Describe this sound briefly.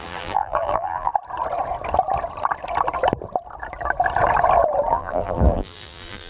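Stream water heard from under the surface.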